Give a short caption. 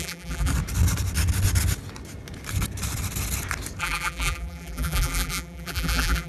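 Small composite brackets being hand-sanded with a scrap of sandpaper.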